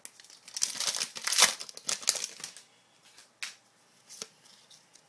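A foil trading-card pack torn open by hand, its wrapper crinkling, with one sharp rip at the start and a longer run of loud tearing and crinkling from about a half to two seconds in. A few soft clicks follow as the cards are pulled out.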